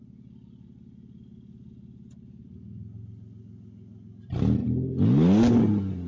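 Lifted SUV's engine idling with a steady low rumble, then revved hard a little past halfway, the pitch climbing and then falling back toward idle.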